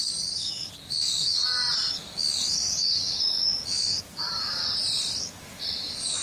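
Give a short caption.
Blue-and-white flycatcher nestlings begging at the nest.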